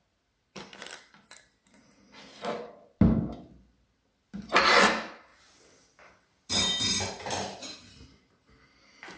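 Knocks, clicks and thunks of a SilverCrest hand blender's plastic and stainless-steel parts being handled, as the motor unit is lifted off the chopper bowl's lid and laid down on the counter. The loudest is a low thump about three seconds in, and a longer rattling scrape follows near the end.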